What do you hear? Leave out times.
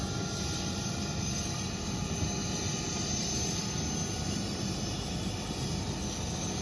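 Medevac helicopter on the ground with its turbine engine and rotor running, a steady loud noise.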